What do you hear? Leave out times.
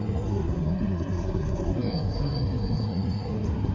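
Cabin sound aboard a NABI 40-foot transit bus: its Cummins ISL9 straight-six diesel running with a steady low drone and no transmission whine.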